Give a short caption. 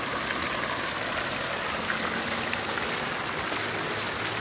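Fountain jets splashing steadily into a stone basin: a tall central jet and a ring of arching jets falling onto the water.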